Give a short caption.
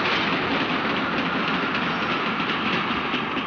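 A train running past, its wheels clattering steadily over the rail joints.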